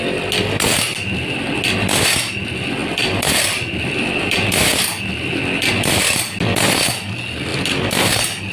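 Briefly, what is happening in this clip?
Homemade automatic bandsaw-blade sharpener running: its electric grinding wheel whines steadily.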